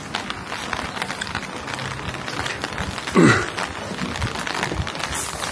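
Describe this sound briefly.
Light rain pattering on a wet street, a steady hiss dotted with small drip ticks.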